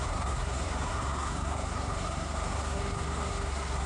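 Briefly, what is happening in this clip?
Single-cylinder 10 HP air-cooled diesel engine of a homemade generator running fast, about 2500 rpm, belt-driving its bank of motor-generators. It runs steadily with a rapid, even beat from its firing strokes.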